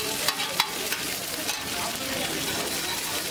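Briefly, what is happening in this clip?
Egg mixture sizzling on a large flat metal griddle while a metal spatula stirs and chops it. Irregular sharp clacks of the spatula striking and scraping the griddle sound over the steady frying hiss.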